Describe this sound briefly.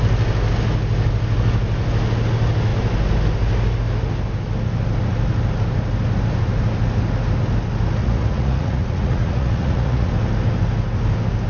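Radial engines of a 1929 Ford Tri-Motor droning steadily in cruise flight, heard from inside the cabin: a low, even hum under a rushing hiss.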